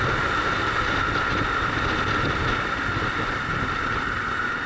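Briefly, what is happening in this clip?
Motorcycle on the move, its engine running under a steady rush of riding noise.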